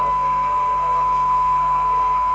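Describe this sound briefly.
Steady 1 kHz test tone from a Eurosonic ES200 handheld FM CB radio's loudspeaker, received from a signal generator at a weak signal level, so it comes with a bed of hiss.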